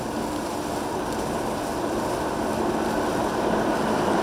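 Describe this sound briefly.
Boat engines running steadily with the wash of water, a low even hum underneath.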